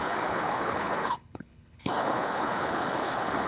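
Handheld gas torch lit with a sharp click and burning with a steady hiss. The flame cuts out after about a second and a half, and is relit with another click a moment later.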